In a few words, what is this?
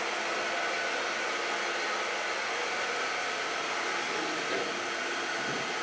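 vacuum cleaner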